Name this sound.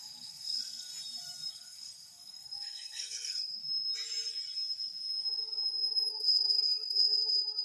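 train wheels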